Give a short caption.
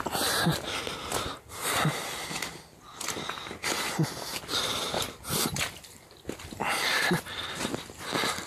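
A person breathing hard while climbing a steep hill on foot.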